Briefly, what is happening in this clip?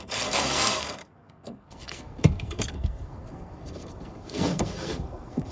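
A small cordless power driver running in short bursts against the nuts of a car door's window-regulator bracket.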